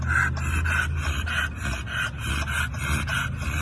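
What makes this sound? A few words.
dog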